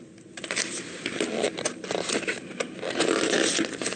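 Paper pages of a picture book rustling and crinkling as a page is handled and turned, with a run of small clicks and crackles.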